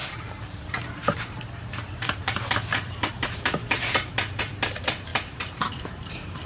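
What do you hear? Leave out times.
Wooden pestle pounding salad ingredients in a wooden mortar.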